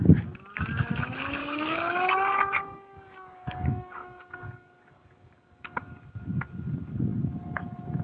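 RC model airplane's motor and propeller spooling up with a rising whine for takeoff, then holding a steady tone as the plane flies away, with wind buffeting the microphone.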